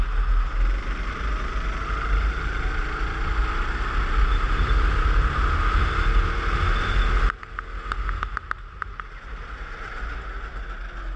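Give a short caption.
Go-kart engine running hard on track, its pitch rising and falling as the kart accelerates and slows through the corners, with heavy wind buffeting on the onboard microphone.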